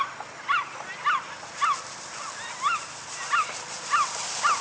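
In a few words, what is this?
animal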